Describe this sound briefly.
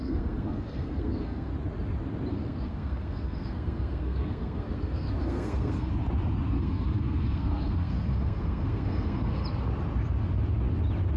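Outdoor ambience: a steady low rumble with many faint, short, high bird chirps.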